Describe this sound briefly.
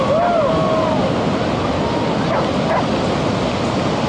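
Ocean surf breaking steadily, with wind on the microphone.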